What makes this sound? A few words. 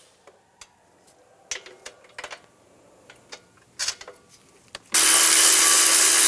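electric ratchet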